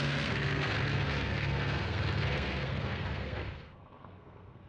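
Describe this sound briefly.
Piston-engined World War II fighters with radial engines.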